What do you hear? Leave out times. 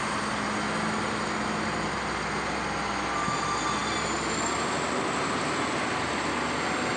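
HELI ZL50 wheel loader's diesel engine working under load as it scoops and lifts a bucket of dark bulk material, the engine note rising and falling with the work.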